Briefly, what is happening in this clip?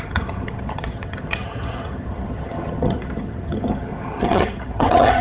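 Scattered small clicks and taps of a hard plastic toy dagger being handled.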